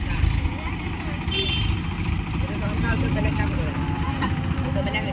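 Diesel engines of a backhoe loader and a farm tractor running at work with a steady low, throbbing rumble. A steady higher whine joins about three seconds in.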